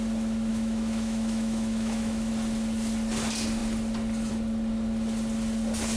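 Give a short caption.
Hydraulic press working at 190 bar while crushing industrial waste.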